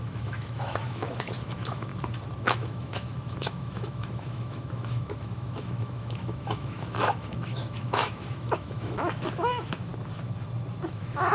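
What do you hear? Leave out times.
Young boxer puppies nursing.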